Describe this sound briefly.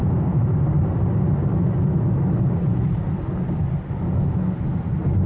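Steady low rumble of a car's tyres and engine heard from inside the cabin while driving at freeway speed on a wet road.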